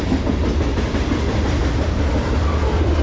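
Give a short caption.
Freight cars of a long manifest train rolling past at about 36 mph: a steady, loud rumble of steel wheels on rail with clatter from the trucks and couplers.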